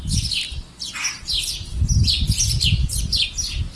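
Small birds chirping rapidly and repeatedly, each chirp a short high note sliding downward, over a low rumble on the microphone.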